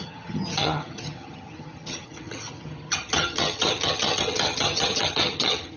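Chef's knife slicing red onion on a marble chopping board, the blade knocking on the stone with each cut. One knock about half a second in, then a fast, even run of knocks, about five a second, that stops near the end.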